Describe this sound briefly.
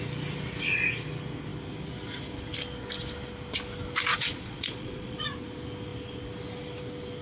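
Black-and-white domestic cat giving a few short meows.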